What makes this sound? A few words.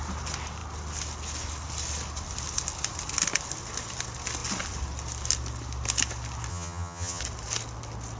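plant rustling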